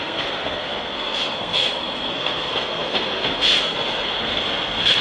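Freight train of tank cars rolling past: a steady rumble and rush of steel wheels on rail, with a constant high-pitched squeal from the wheels. A few brief, sharper bursts stand out over it.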